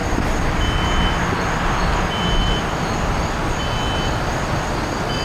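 Breeze rumbling on the microphone, with crickets and other insects trilling steadily. A short high beep repeats about every second and a half.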